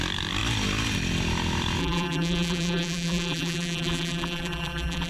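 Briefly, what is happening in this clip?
Yamaha YFZ450 sport quad's single-cylinder four-stroke engine running under load and revving up and down as it is ridden.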